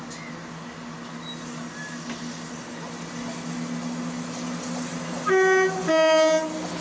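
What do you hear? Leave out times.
ScotRail Class 170 Turbostar diesel multiple unit coming into the station and past: a steady diesel drone throughout, a two-tone horn (a higher note.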